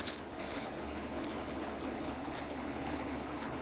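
Pennies clinking against one another as fingers slide and sort them on a cloth: a couple of sharp clinks at the start, then lighter scattered clicks.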